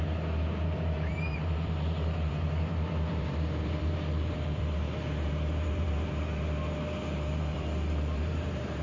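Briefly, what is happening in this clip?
A car ferry's engines running steadily under way: a deep, continuous drone with a steady higher hum above it, under an even rush of wind and water.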